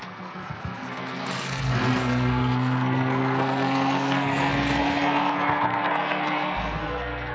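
Opel Calibra driving fast along a wet road, its engine note slowly rising as it accelerates, with a loud hiss of tyres on the wet surface swelling through the middle and easing near the end.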